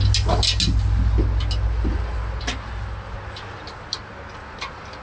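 Hoist chain and the steel differential carrier clinking and ticking as the carrier is lifted free of the axle housing, over a low rumble that fades away about three seconds in. Later the clicks thin out to a few separate ticks.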